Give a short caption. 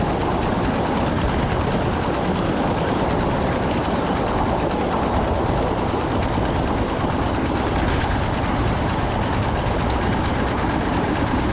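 2-6-0 steam locomotive working upgrade, heard from the fireman's side of the cab: a loud, steady, unbroken running noise of the engine and its wheels on the rails.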